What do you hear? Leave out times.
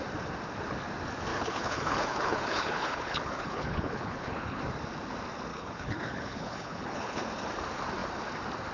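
Small waves washing and splashing over shoreline rocks, with wind buffeting the microphone.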